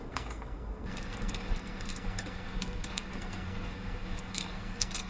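Light irregular metallic clicks and taps of a small supplied assembly tool working on the nut and bolt of a toddler tricycle's handlebar clamp as it is tightened.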